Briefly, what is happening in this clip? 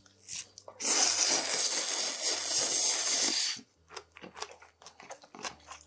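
Close-miked eating of bibimmyeon, Korean spicy cold noodles.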